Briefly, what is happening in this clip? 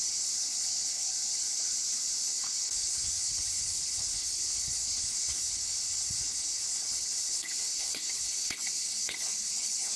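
A steady high chorus of insects throughout.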